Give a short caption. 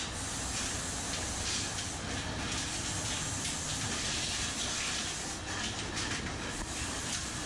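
Steady loud rumble and rush on the deck of a shrimp trawler in rough seas: the vessel's engine drone mixed with wind and waves, with frequent rattling clatter on top.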